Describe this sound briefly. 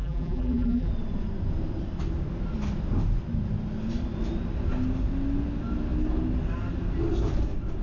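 TTC streetcar running on its rails, heard from inside the car: a steady low rumble from the wheels, with the traction motors whining up and down in pitch as it speeds up and slows, and a few sharp clacks along the way.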